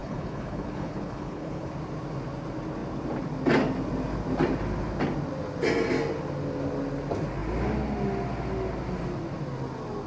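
Large forklift's engine running steadily while it pushes a bundle of wrapped lumber into a shipping container. A handful of sharp metal clanks and knocks come from about three and a half to seven and a half seconds in, the loudest near the start of the group and again about two seconds later.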